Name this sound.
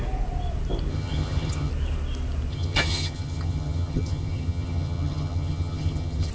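steel bowl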